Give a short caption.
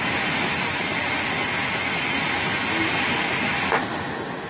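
A long direct-lung drag on a single-coil Trident clone rebuildable dripper: a faint, steady hiss of air and vapour through the airy deck.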